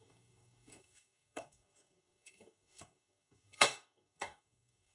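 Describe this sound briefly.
Ingredients being handled and dropped into a glass food-chopper bowl on a kitchen counter: scattered knocks, clicks and clatters.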